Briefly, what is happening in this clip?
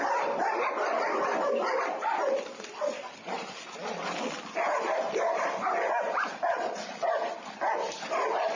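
Dogs barking and yipping without a break, several at once, with some whimpering among the barks.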